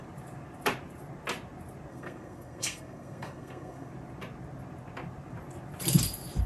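Cat play on a carpeted cat tree: scattered light taps and clicks of paws batting a hanging toy, then a short run of heavier thumps near the end as a cat jumps down off the tree.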